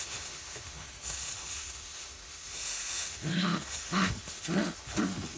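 A puppy giving four short, low play growls in a row about three and a half seconds in, over a faint rustling of straw.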